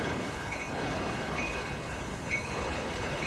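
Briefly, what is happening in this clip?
Approaching freight train: a steady distant rumble of rail noise.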